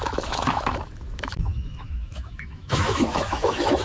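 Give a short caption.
Shallow muddy water splashing and sloshing as a bamboo plunge basket is worked through it by a person wading, in two long bursts.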